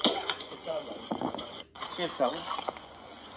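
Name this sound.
rock on rim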